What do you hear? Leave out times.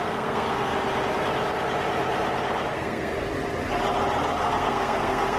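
Antique power shovel's big diesel engine running steadily, heard close up in the engine house.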